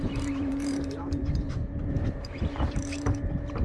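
A boat engine running with a steady hum, under a heavy low rumble of wind on the microphone. Scattered clicks and rattles come as a Shimano Twin Power 5000 XG spinning reel is cranked against a bent rod under load from a hooked fish.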